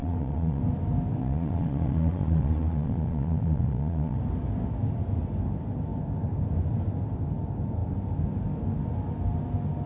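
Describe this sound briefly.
A 71-931M Vityaz-M low-floor tram running along the line, heard from inside the car: a steady rumble of wheels on rail with a faint high whine over it.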